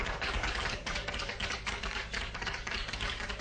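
Small crowd applauding: a quick, irregular patter of hand claps.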